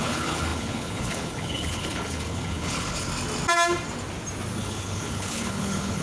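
Steady engine and road noise heard from inside a moving bus in traffic, with one short vehicle horn toot about three and a half seconds in.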